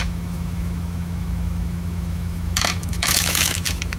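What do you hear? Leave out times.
Light clicks and a short clatter of small hard parts being handled and set down on a hard surface.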